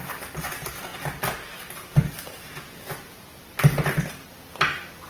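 Stirring a baking soda and vinegar volcano mixture on a plate: soft irregular taps and scrapes, with a few sharper knocks about two, three and a half and four and a half seconds in.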